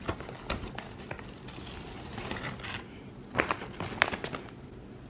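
Clear plastic bag of tempe chips crinkling and rustling as a hand handles it and the chips, with irregular sharp crackles, the loudest a cluster about three to four seconds in.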